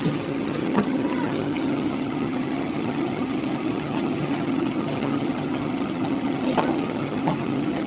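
Kue putu steamer cart whistling steadily as steam escapes through its whistle while the steamer is covered. A few light clicks are heard over it.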